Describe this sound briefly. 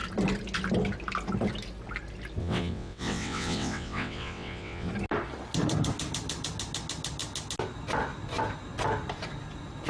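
Webfoot octopus being rubbed and rinsed by hand in a steel bowl of water, with water sloshing and splashing.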